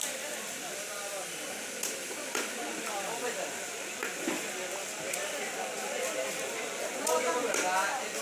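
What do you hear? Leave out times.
A heavy fish-cutting knife chopping through a large catfish onto a wooden log block.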